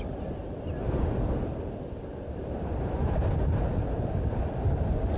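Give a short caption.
Wind buffeting the microphone.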